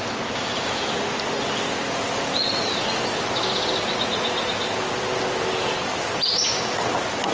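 Birds chirping faintly over a quiet background. Near the end come two sharp clicks as the blue low-pressure AC quick coupler is pushed onto the car's low-side service port.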